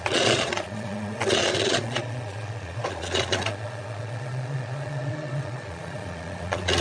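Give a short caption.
Industrial sewing machine stitching leatherette in several short runs, its needle clattering fast during each run, with a steady low hum between runs.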